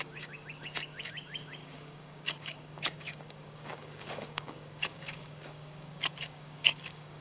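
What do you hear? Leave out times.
Hand shears snipping the long new growth off a fir Christmas tree.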